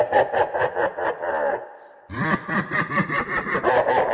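Laughter: a long run of rapid ha-ha pulses in two bouts, broken by a short pause about two seconds in.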